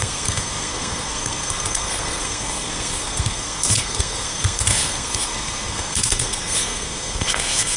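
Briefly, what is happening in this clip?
Computer keyboard typing in scattered clicks.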